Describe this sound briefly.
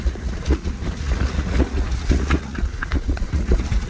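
Mountain bike riding fast down a rough forest trail: wind buffeting the microphone, with tyres on dirt and stones and the bike rattling over a constant run of small jolts.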